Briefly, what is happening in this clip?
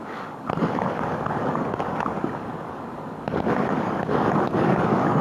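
Aerial firework shells bursting, heard from about a quarter mile away.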